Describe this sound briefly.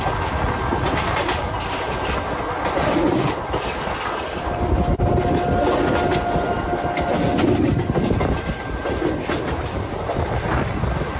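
Express train running, heard from the open doorway of a passenger coach: a steady rumble with the wheels clattering over rail joints, clickety-clack.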